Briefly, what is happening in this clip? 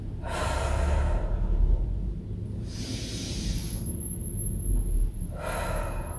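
A woman taking slow, deep breaths.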